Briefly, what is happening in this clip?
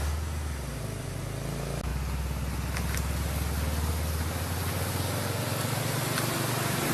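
Hino truck's diesel engine running as the loaded truck pulls away, its low note stepping up and down several times as it changes speed.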